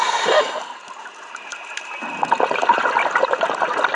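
Scuba diver breathing underwater through an open-circuit regulator. There is a hiss of inhalation in the first second, then a quieter pause, then a stream of exhaled bubbles gurgling and popping from a little past halfway.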